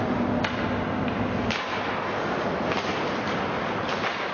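Ice hockey being played: sharp clacks of sticks hitting the puck and ice, about one a second, over the steady hiss of skates on the ice. A low hum stops about one and a half seconds in.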